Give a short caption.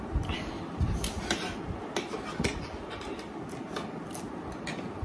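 Metal spoons and forks clinking and scraping against plastic plates as two people eat noodles, in a string of short clicks with a few low thumps, over a steady background hum.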